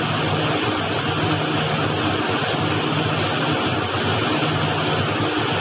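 Steady drone of a fishing trawler's engine and deck machinery while the trawl net is hauled aboard: a low hum under a loud, even rushing noise.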